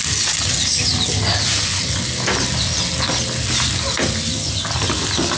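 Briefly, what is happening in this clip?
Pot of chicken soup boiling hard on a gas stove, bubbling and crackling steadily, with a few sharp clinks of a metal ladle against the aluminium pot as it is stirred.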